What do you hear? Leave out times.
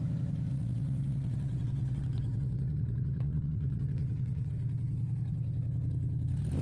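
Cammed 350 small-block V8 in a 1981 Chevy Caprice idling through headers and straight pipes with no mufflers or catalytic converters, steady and loud.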